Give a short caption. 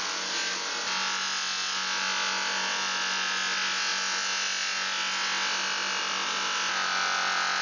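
Bench grinder running with a polishing wheel, giving a steady motor hum with a rubbing hiss.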